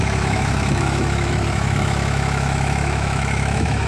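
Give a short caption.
Eicher 380 tractor's diesel engine running steadily under load as it pulls a tined tillage implement through the soil.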